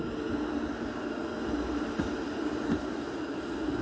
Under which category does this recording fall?
Sound effects > Vehicles